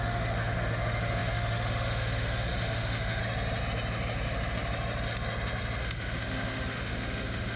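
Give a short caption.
Praga V3S truck's air-cooled Tatra 912 inline-six diesel running continuously and loudly while towing a trailer.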